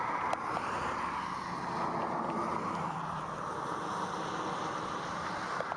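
A pickup truck driving by on a rain-wet road, its tyres hissing on the wet asphalt over a low engine sound.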